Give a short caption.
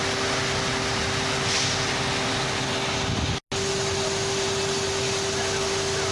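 Steady roadside noise of traffic and a running engine with a constant hum, under the voices of a crowd of onlookers.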